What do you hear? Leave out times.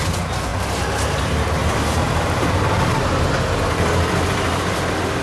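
Street traffic: a motor vehicle passing close by.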